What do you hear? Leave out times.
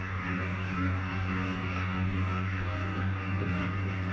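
Drone motors and propellers running steadily while it hovers: a loud, even low hum with an airy whir over it.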